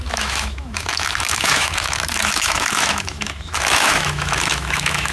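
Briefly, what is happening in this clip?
Plastic packet of roasted seaweed (nori) sheets crinkling and rustling as it is opened and handled, in irregular crackly bursts.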